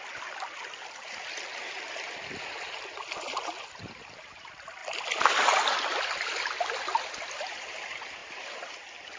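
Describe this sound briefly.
Ocean surf washing against a rocky shore: a steady rush of water that swells and ebbs with each wave.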